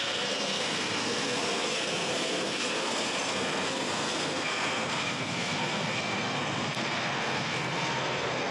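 Airbus A320-214's twin CFM56-5B turbofan engines at takeoff thrust during the takeoff roll and rotation, a loud steady jet roar with a whine that slowly falls in pitch as the airliner passes, easing slightly near the end.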